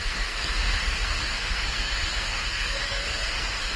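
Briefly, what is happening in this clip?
Steady rushing of a waterfall cascading over a rock lip into a pool in a narrow rock canyon.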